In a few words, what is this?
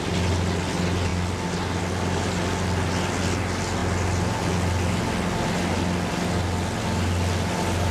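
diesel locomotive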